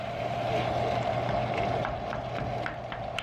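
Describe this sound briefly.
Ground meat and onions frying in an enamelled cast-iron Staub pot while a wooden spoon stirs them.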